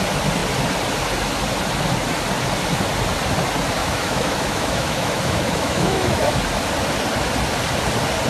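Steady rush of water from a small rock cascade spilling into an open-air hot spring pool.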